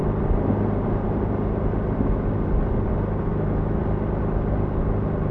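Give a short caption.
Motorcycle engine running at a steady cruise of about 80 km/h in a road tunnel, holding an even pitch, over a constant rush of wind and road noise.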